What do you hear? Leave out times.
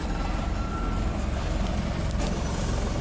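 The concrete mixer pump's engine running steadily.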